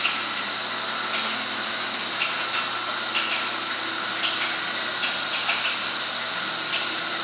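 Powered roller conveyor of an automatic turntable stretch wrapper running steadily with a high whine, as a pallet load rolls across the rollers onto the turntable. Light clicks and knocks come at uneven intervals, about one a second.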